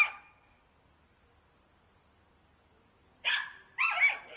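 A dog barking: one bark right at the start, then two more, about half a second apart, near the end.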